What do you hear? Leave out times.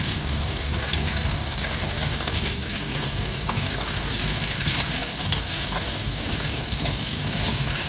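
Water running and splashing over washing machine parts as they are washed.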